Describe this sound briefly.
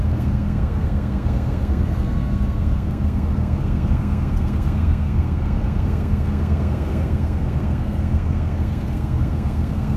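Coach engine running steadily at road speed with tyre and road noise, heard from inside the cabin beside the driver: an even, unbroken low drone.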